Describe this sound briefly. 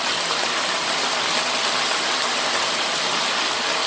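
Chicken and vegetables sizzling in a wok.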